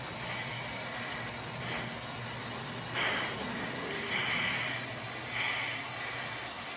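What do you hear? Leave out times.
Jet engine and airflow noise running steadily inside a fighter jet's cockpit, with a low hum throughout.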